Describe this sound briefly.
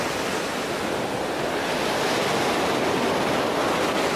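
Small sea waves breaking on a sandy beach and washing up the shore.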